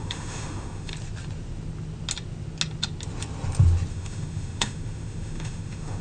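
Sparse small clicks and light ticks of a Wiha screwdriver bit working the small scale screws of a Spyderco Smock folding knife, with the knife shifting in the hand. A low thump about three and a half seconds in.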